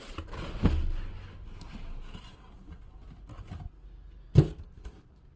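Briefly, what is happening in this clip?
A taped cardboard shipping case being opened by hand: tape slit and torn, cardboard flaps rubbing, scraping and rustling.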